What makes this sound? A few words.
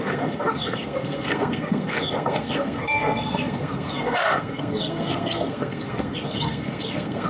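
chicken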